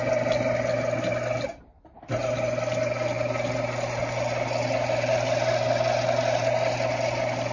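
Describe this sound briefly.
TuffSew walking foot sewing machine running steadily, its small domestic motor driving the needle through a belt speed reducer while stitching leather.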